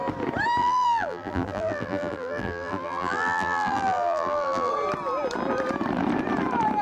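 Fireworks display: several overlapping whistles that rise, hold and slide down in pitch, mixed with crackles and pops from the bursting shells.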